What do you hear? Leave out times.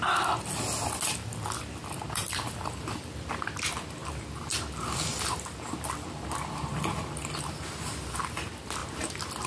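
A person chewing and biting food close to the microphone: instant noodles and a breaded cheese milanesa.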